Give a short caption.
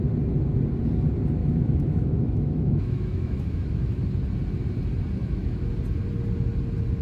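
Airliner cabin noise in flight: a steady, loud rumble of the engines and rushing air inside the cabin.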